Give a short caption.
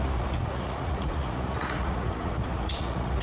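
Steady low rumbling background noise, with a few faint light clicks of a metal spoon against a small ceramic bowl.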